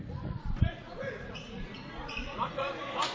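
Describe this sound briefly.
A basketball being dribbled on a hardwood gym floor.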